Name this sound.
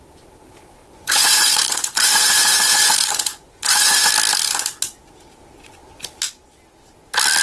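electric fishing reel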